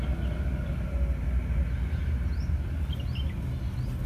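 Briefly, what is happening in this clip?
Steady low outdoor rumble.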